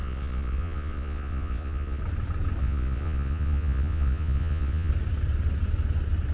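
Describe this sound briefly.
Road traffic on a city street, with cars and a truck passing.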